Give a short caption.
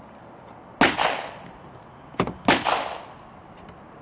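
Gunshots from other firearms being fired on the range: four loud shots and one fainter one at irregular intervals, each a sharp crack with an echoing tail.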